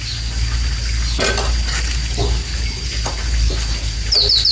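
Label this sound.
bird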